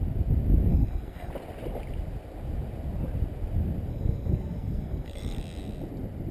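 Wind buffeting the microphone over a flowing river, a steady low rumble, with a short higher hiss about five seconds in.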